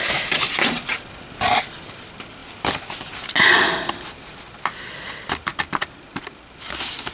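Paper rustling and crinkling as layered pieces of craft paper are handled and arranged, in short separate rustles, with a cluster of quick light clicks a little past the middle.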